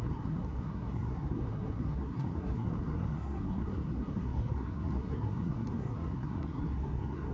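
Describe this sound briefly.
Cabin noise of a Boeing 737 MAX 8 descending on approach, heard from a window seat over the wing. It is a steady low rumble of airflow and its CFM LEAP-1B engines, with a faint steady hum above it.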